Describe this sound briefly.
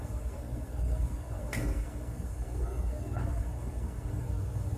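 Low steady rumble of room noise in a large hall.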